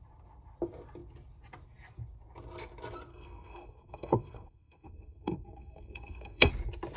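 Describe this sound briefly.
Plastic old-work electrical boxes being handled and pushed into drywall cutouts while a Romex cable is fed into one: scattered plastic clicks and knocks with rubbing and scraping between them.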